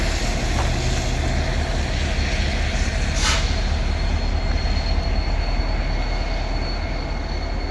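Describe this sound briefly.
Freight train working a yard.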